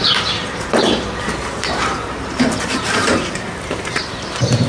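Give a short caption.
Small metal fire door of a rusty wood-burning stove clanking as it is opened.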